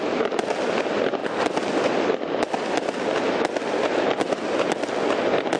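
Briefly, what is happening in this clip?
Fireworks going off in a continuous rapid barrage of small bangs and crackling, with no pause.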